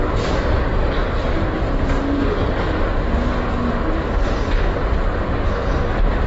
Xinpu Station, Banqiao District - walking into the MRT station
walking into the MRT station
Please turn up the volume a little. Binaural recordings, Sony PCM D100+ Soundman OKM II
31 July, ~09:00